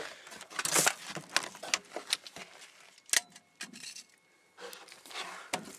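Crinkling and rustling of crumpled aluminium foil, with irregular sharp clicks and clatter from handling.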